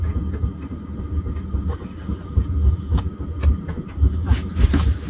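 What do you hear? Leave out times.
Ham slices frying in a pan on a propane camp stove over an uneven low rumble.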